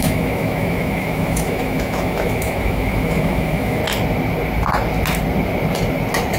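A handful of faint, scattered clicks and taps as metal prying tools work at the seam of a smartwatch's back cover, with a close pair about four and a half seconds in, over near-silent room tone.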